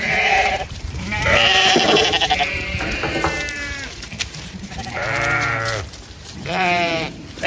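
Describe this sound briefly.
Zwartbles sheep bleating repeatedly, several quavering calls one after another and sometimes overlapping.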